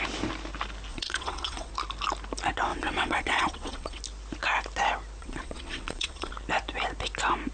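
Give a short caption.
Close-miked chewing of gum, with wet mouth smacks and many quick, irregular clicks throughout.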